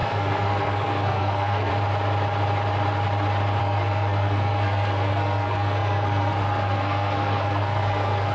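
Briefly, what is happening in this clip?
Harrison L5 metal-turning lathe running steadily under power while turning bar stock down to diameter: a constant low hum with a steady whine above it.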